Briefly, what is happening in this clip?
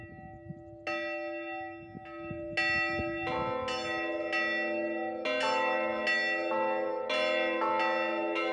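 Three swinging church bells in an open belfry ringing together in a full peal, rung as the call to Sunday mass. One bell starts at once.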